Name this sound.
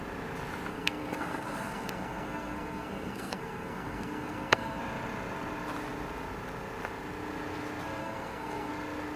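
milling machine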